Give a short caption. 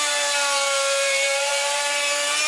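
About ten sharp knocks of plywood pieces being handled and set down.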